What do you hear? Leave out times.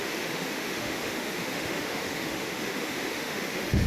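Mountain river rushing steadily over stones.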